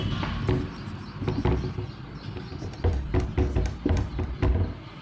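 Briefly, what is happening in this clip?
Marker pen writing on a whiteboard: irregular taps and scratches as strokes are drawn.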